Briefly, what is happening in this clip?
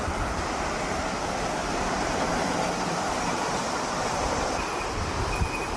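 Tractor-trailer truck (a Mitsubishi Fuso tractor unit hauling a container trailer) driving past: steady diesel engine rumble and tyre noise on the road.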